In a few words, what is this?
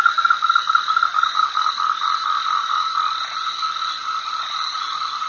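frogs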